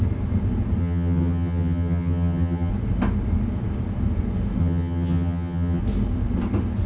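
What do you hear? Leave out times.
Steady low rumble inside the driver's cab of an NS VIRM double-deck electric train, with a few faint clicks.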